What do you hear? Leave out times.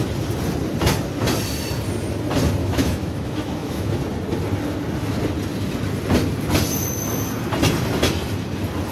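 Freight cars of a mixed freight train rolling past, a steady rumble of steel wheels on rail with frequent clicks over rail joints.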